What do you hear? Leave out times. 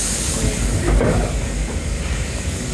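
1861 West Point Foundry steam engine of a sugar-cane mill running slowly.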